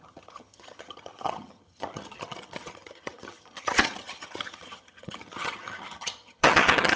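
Hands handling packaging: rustling and rubbing, a sharp click about three and a half seconds in, and near the end a loud rasping burst of rapid clicks lasting about a second.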